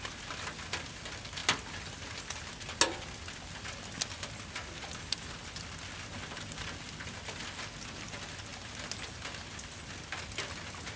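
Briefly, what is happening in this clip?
Burning brush pile crackling.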